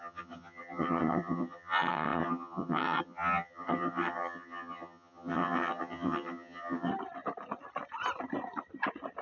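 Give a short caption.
A flock of domestic geese feeding together from a basin of grain: bills pecking and dabbling in the feed with quick clicks, mixed with scattered short honks and calls.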